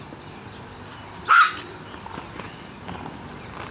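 A small dog barks once, a single short sharp bark about one and a half seconds in.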